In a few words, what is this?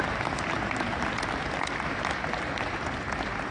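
applause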